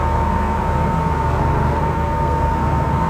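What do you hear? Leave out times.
Steady hiss with a low hum and a constant high-pitched whine, unchanging throughout, with no other events.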